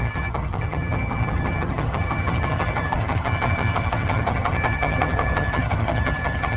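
Công nông three-wheeled farm truck's diesel engine chugging steadily under load, with a two-tone reversing alarm beeping over and over as the laden truck backs up.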